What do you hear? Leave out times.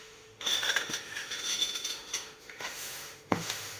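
A hand rubbing semolina moistened with melted butter and oil around a bowl.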